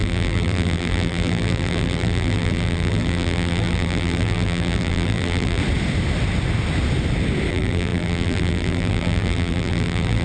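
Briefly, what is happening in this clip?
Steady rush of wind over a wing-mounted camera on a Van's RV-8A light aircraft in flight, with the aircraft's engine and propeller noise mixed in. The noise holds level throughout.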